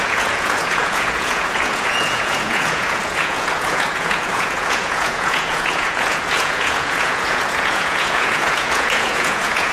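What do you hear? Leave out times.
Audience applauding at a steady level.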